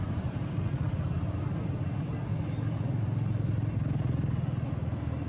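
An engine running steadily with a low hum, under a high buzz that comes and goes in stretches of about a second.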